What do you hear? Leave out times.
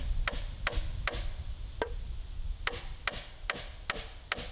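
Hammer driving nails into wooden floor framing.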